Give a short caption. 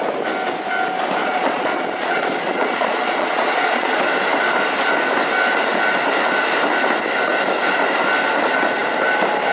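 Japanese railway level-crossing warning bell ringing steadily while a Shin-Keisei electric train runs in over the points.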